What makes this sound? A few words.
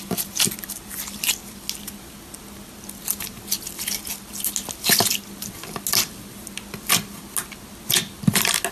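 slime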